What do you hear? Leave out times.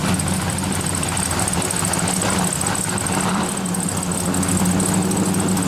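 Car engines running steadily at low revs as vintage cars drive slowly past.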